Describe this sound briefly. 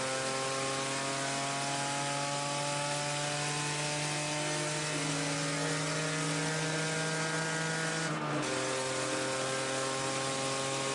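A 1989 BMW 325i E30 race car's inline-six engine at full throttle, heard from inside the cabin.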